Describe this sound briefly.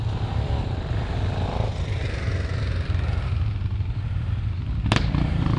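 Off-road motorcycles riding up a rough trail one after another, engines revving up and falling back as they climb, over a constant low engine rumble.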